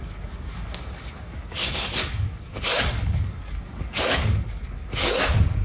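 A cloth rag wiping across a stretched oil-painting canvas in four short strokes about a second apart, each a brief swish with a dull thump from the canvas.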